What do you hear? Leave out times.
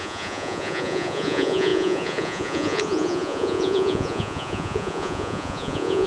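Cock pigeons, a tippler/pouter first cross, cooing.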